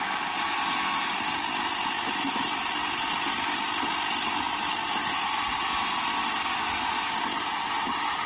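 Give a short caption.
Circular saw bench running steadily as branches are fed through and cut into firewood lengths.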